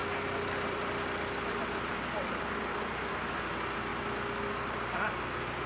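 Wheeled excavator's diesel engine running steadily, a constant low hum with a held higher tone that fades out about four and a half seconds in.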